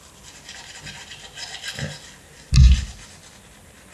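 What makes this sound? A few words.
toothbrush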